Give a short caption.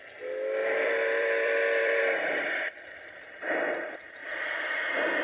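Sound system of a large-scale model steam locomotive: two long blasts of a chime steam whistle.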